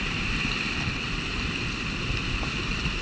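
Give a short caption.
Steady rush of a high, fast river churning through rapids.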